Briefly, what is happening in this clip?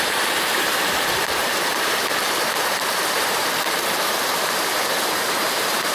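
Small mountain stream flowing over rocks with a steady rushing.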